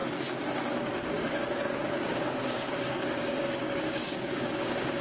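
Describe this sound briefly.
A sanding mop running with a steady hum while the rough edges of a cedar board are pressed against it, its abrasive threads hissing on the wood.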